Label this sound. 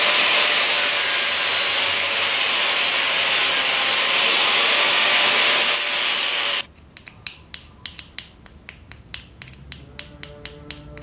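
angle grinder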